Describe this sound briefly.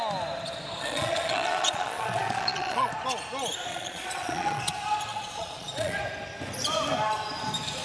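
A basketball bouncing on a hardwood gym floor during play, as repeated short knocks, with players' and spectators' voices ringing in a large, echoing gym.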